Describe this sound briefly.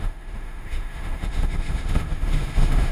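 Trek Remedy 8 (2013) full-suspension mountain bike running fast down a dirt and gravel trail, with tyre rumble and wind buffeting on a helmet-mounted camera. Sharp clatters come as the bike hits bumps.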